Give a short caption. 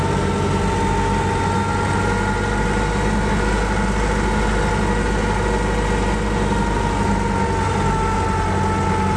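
Tractor engine running steadily under load, heard from inside the cab, with a steady whine over its drone.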